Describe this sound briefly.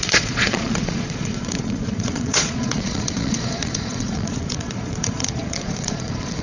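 Wood fire burning in a steel fire barrel: a steady low rush of flames with scattered crackles and pops.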